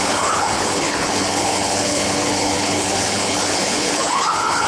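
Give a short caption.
Automated palletizing line running: a steady mechanical hum of motors and conveyors.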